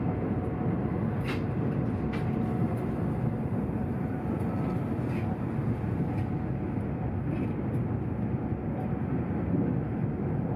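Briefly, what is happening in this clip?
Steady rumble of a RENFE AVE high-speed train running at about 180 mph, heard from inside the passenger cabin, with a faint steady tone and a few light clicks.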